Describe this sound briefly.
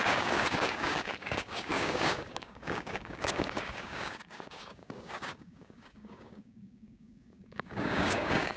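Crunching snow and rustling twigs and roots brushing against a handheld camera as it is pushed into a bear den entrance.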